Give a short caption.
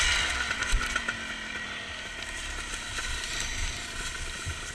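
Dirt bike engine being ridden, its revs rising and falling again and again with the throttle.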